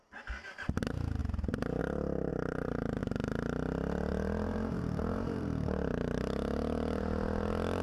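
Honda XR650L single-cylinder engine riding under load, coming in loud about half a second in. Its pitch falls and climbs, dips briefly twice in the middle, then holds fairly steady.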